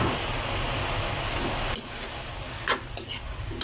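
Oyster mushrooms and water spinach sizzling in a frying pan while a spatula stirs them, with a few scrapes and clinks of the spatula against the pan. The sizzle is steady for the first couple of seconds, then dies down, leaving mostly the scraping strokes.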